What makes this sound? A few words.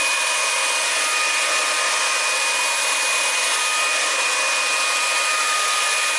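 hair dryer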